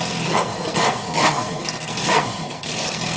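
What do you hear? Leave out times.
Suzuki GSX-R1000 K8 inline-four running through a freshly fitted Jardine GP1 aftermarket exhaust: loud steady idle broken by two runs of short, sharp throttle blips.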